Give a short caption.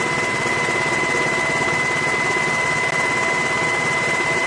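Steady engine and rotor noise of a helicopter heard from inside its cabin.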